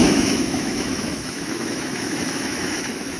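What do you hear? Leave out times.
Steady rushing hiss of sliding down a groomed slope over packed snow, with wind buffeting the microphone.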